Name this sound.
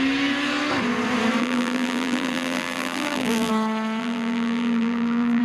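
rally car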